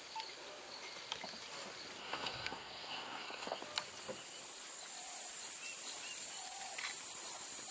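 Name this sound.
insects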